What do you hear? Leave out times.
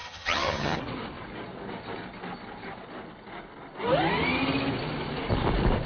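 Traxxas XRT RC monster truck's electric motor and drivetrain whining up in pitch under hard throttle as its sand paddle tires churn through sand.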